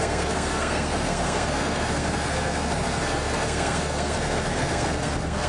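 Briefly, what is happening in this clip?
Ferry engine running steadily with a low, even drone, heard on board as the boat moves along the river, with wind rushing over the microphone.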